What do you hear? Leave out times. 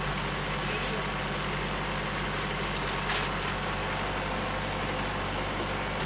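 Tractor engine running steadily while a tractor-mounted vine trellising machine works along the row, a loud, even mechanical noise with a few faint clicks.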